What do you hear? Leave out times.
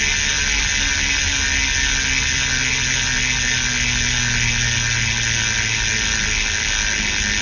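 Koozer XM490 rear hub's ratchet pawls ticking in a fast, even buzz as the freely spinning rear wheel coasts, slowing only slightly.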